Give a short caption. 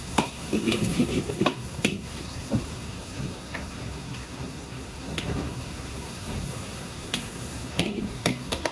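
Stir-frying in a carbon-steel wok: a metal ladle knocks and scrapes against the wok while Sichuan peppercorns sizzle in hot oil.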